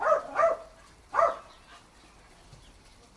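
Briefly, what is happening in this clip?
A dog barking.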